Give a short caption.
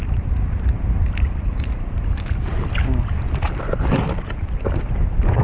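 Wind buffeting the microphone, a dense low rumble.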